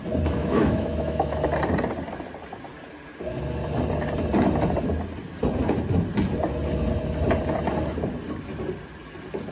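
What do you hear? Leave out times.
Electrolux Turbo Economia 6 kg top-loading washing machine agitating a load.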